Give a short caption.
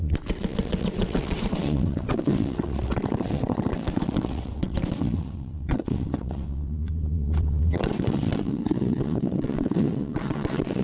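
Blank gunfire in a mock battle: rapid bursts of automatic fire mixed with single shots, going on almost without a break, with a few short lulls.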